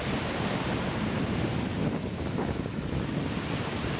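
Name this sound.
lake waves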